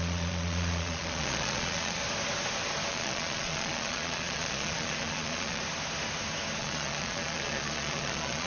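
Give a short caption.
Tugboat diesel engines running with a low drone under a steady rush of wind and water along the hulls, as the tugs push through broken river ice.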